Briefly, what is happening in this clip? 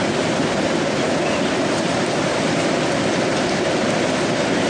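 Shallow water running over the stones of a rocky stream.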